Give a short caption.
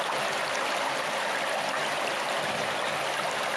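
Forest stream flowing.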